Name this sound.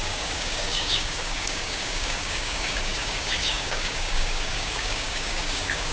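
birds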